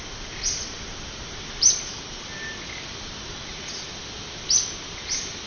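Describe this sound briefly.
Forest ambience: a steady high-pitched insect drone with short, sharp bird chirps that drop quickly in pitch, about a dozen at irregular intervals.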